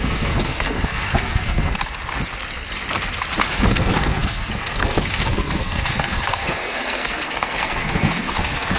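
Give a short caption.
Mountain bike riding down a dirt bike-park trail: tyre noise on the ground with the bike rattling and knocking over bumps, and wind rumbling on the microphone.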